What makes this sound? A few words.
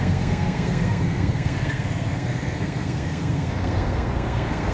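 compressed air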